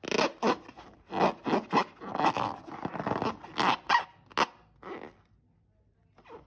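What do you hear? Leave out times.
Rubber balloons being squeezed and rubbed by hand: a quick run of short squeaks and scrapes.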